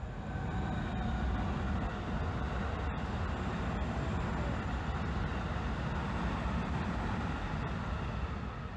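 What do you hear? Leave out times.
An electric commuter train passes over a railway level crossing.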